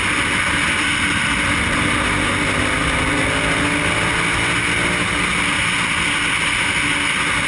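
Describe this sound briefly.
KTM motorcycle engine under way, its pitch climbing several times as it accelerates and dropping back between climbs, under a steady rush of wind on the helmet microphone.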